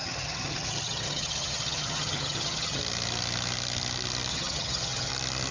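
Tractor diesel engines running steadily under heavy load: a Massey Ferguson labouring in deep sand while a 480 Power Plus tows it out on a chain.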